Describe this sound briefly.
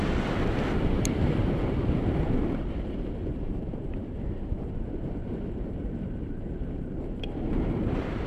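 Wind buffeting an action camera's microphone in flight under a tandem paraglider.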